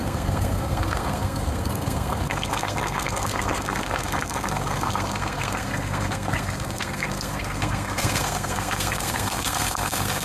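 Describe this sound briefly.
Hot vegetable broth ladled from a simmering stockpot and poured into a pan of lentils cooking in tomato sauce.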